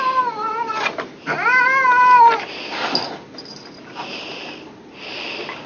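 Domestic cat giving two drawn-out warning yowls, the second louder, rising then falling, followed by a few soft breathy hisses: a defensive cat being pawed at by a puppy.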